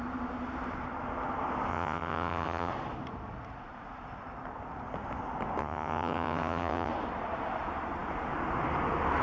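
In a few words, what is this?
jet airliner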